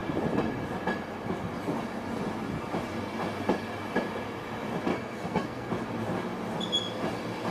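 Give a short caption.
An InterCity 225 electric train's Mark 4 coaches rolling past at close range as the train pulls away, the wheels clicking over the rail joints.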